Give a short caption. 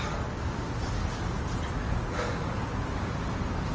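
A man breathing out hard while doing sit-ups.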